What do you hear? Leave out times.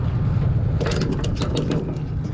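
Fishing boat's engine running with a steady low drone, with wind on the microphone.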